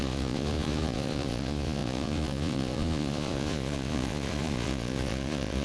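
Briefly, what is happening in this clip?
Mark VII GT-300 automatic car wash running.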